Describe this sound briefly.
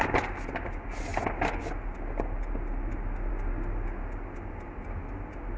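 Shredded mozzarella being handled and scattered by hand into a glass baking dish.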